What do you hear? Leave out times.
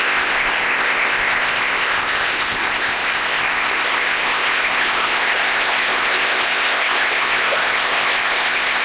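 Audience applauding steadily in a concert hall.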